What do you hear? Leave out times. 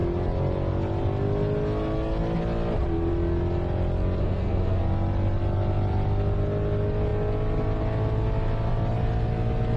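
Mercedes-AMG V8 heard from inside the cabin under hard acceleration.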